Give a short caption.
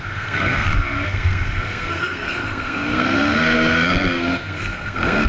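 A Honda MX2 motocross bike's engine revving hard and backing off again and again.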